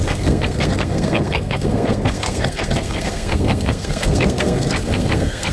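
Enduro mountain bike descending a dirt trail: a fast, irregular clatter of chain and frame rattling as the tyres run over bumps, over a low wind rumble on the microphone.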